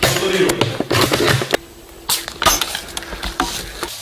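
Sharp airsoft gun shots: several separate snaps at irregular intervals, the loudest about two-thirds of the way through.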